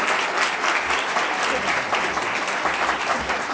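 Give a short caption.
Audience applauding.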